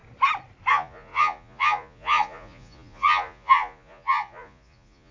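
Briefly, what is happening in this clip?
Dogs barking.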